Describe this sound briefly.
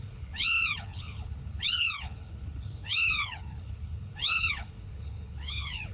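Eight-day-old Sphynx kitten mewing while being handled.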